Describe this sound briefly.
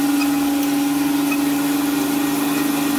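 Thomas Super Trad 350 DG semi-automatic band saw running, a steady machine hum with a strong low tone under a broad hiss.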